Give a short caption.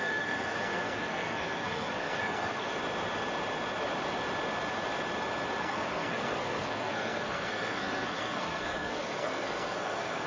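Helicopter cabin noise in forward flight, heard from inside the cockpit: a dense, steady rushing noise from the rotor and turbine, with a steady high-pitched whine on top.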